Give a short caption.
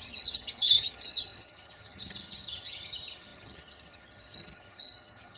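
Small songbirds singing and calling.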